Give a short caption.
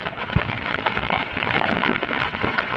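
Woven polypropylene sack full of sand rustling and crinkling in irregular bursts as hands twist and fold its neck closed.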